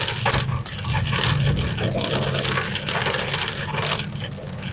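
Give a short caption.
Rain pattering on a car.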